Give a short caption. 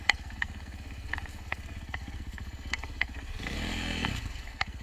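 KTM dirt bike engine running under the rider, its pitch rising and falling with the throttle, with clicks and clatter from stones on the trail.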